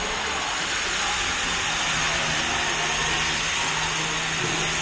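A steady, even hiss with a faint low hum underneath from about two seconds in.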